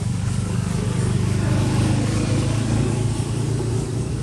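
A motor vehicle's engine running with a steady low hum, getting louder about one and a half seconds in and easing off toward the end.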